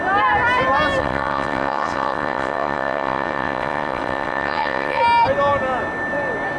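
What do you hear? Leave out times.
Scattered distant shouts and calls from several voices across a lacrosse field, short rising-and-falling yells that overlap.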